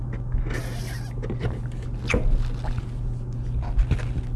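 A short slurp through a drinking straw about half a second in, followed by scattered small clicks and rustles as the paper fry box and sauce cups are handled. A steady low hum runs underneath.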